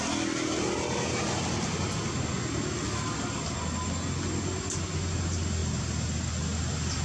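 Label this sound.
motor vehicle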